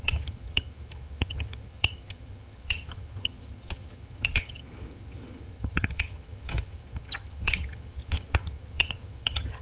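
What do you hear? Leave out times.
Close-miked wet mouth sounds: lips smacking and clicking while sticky with lip gloss.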